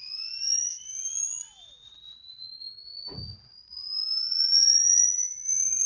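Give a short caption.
Sine sweep played through a tiny peripherally actuated MEMS micro-speaker: a single pure tone rising steadily in pitch, with a stronger overtone above it. It is heard over a video call.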